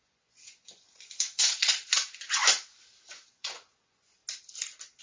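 Small cosmetic packaging being handled and opened to get at a liquid lipstick: a string of short, crisp rustles and crinkles, densest a second or two in, then a few lighter ones near the end.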